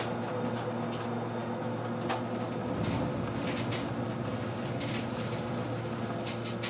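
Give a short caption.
Interior of a Solaris Urbino 18 III Hybrid articulated bus under way: a steady drivetrain hum made of several even tones over road noise. Short rattles and knocks from the body come through.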